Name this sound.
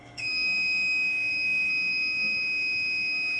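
gas alarm buzzer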